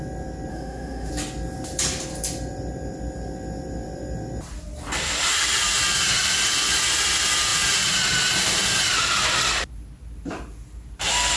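Hand-held power drill boring into a plaster wall with sheet metal behind it. It runs steadily for about five seconds starting about five seconds in, stops for just over a second, then starts drilling again near the end.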